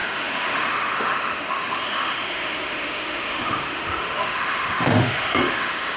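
A glass pan lid is lifted off a frying pan where a thin crepe is cooking, clinking against the pan twice in quick succession about five seconds in, over a steady faint hiss.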